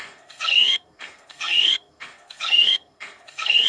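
The same short, shrill scream played four times in a row, about once a second, identical each time: an edited loop. Each scream rises to a high squeal at its end.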